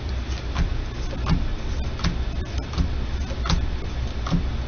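Pokémon trading cards being flicked through one at a time by hand, each card giving a light snap, about one every three-quarters of a second, over a low steady hum.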